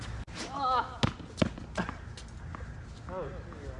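Tennis ball impacts on an outdoor hard court: two sharp hits about a second apart, followed by lighter knocks, as the served ball is struck and bounces. Short vocal exclamations come in between.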